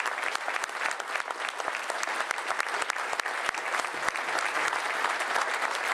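Large seated audience applauding steadily, a dense patter of many hands clapping at the end of a talk.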